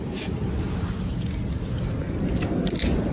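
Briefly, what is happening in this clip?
A borzoi lapping lake water.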